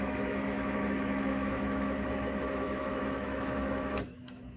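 Lego Technic electric motor and gear train running steadily with a whirring hum, driving the marker-drawing robot; it cuts off suddenly about three and a half seconds in, followed by a couple of faint ticks.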